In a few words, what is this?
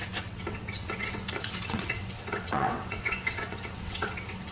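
frying pan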